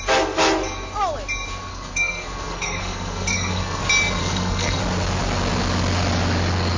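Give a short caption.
MBTA commuter rail train approaching.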